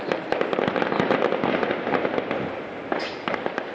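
Fireworks display: a rapid, dense run of aerial shell bursts, many sharp bangs a second over steady crackling, with a brief hiss about three seconds in.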